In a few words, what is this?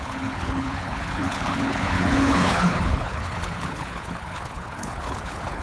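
car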